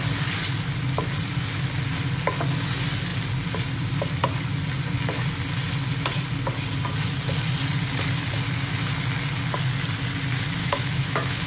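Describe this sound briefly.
Chicken and onion sizzling in a nonstick frying pan, with a wooden spatula stirring and knocking against the pan in scattered clicks.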